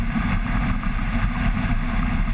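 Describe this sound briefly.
Flex-wing microlight trike's rear-mounted pusher engine and propeller running steadily in level flight, an even drone with no change in pitch.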